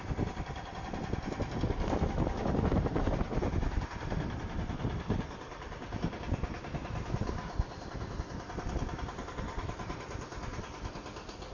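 A motor engine running close by over street traffic noise, a low rumble that swells about two to three seconds in and then eases off.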